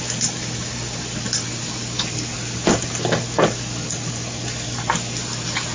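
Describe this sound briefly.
Irregular sharp clicks and taps of spice shakers and their lids being handled and set down on the stovetop while seasoning chicken, about ten in all.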